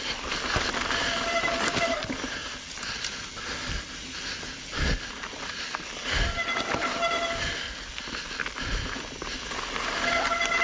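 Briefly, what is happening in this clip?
Mountain bike riding down a rough dirt trail: a rolling rush of tyres on dirt with frequent knocks from bumps.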